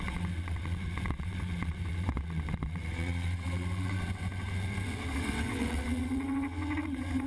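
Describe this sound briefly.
Sport motorcycle engine at racing speed on track, heard from an onboard camera on the bike.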